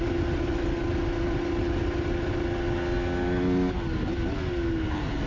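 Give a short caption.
A 2003 Aprilia MX125's 125 cc single-cylinder two-stroke engine running under way, holding a mostly steady pitch.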